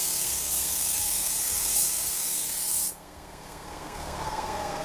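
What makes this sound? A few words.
spray gun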